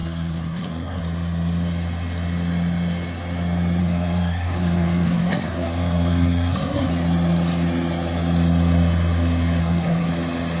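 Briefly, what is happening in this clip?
Electric-converted lawn tractor running as it is driven across grass: a steady low hum from its electric motor and belt drive, dipping briefly now and then.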